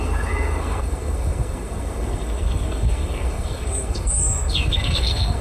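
Songbirds of a spring forest chorus singing faintly: a few short whistled notes and quick trills, the loudest, a high falling whistle followed by a rapid trill, about three and a half to four and a half seconds in. A low steady rumble runs underneath.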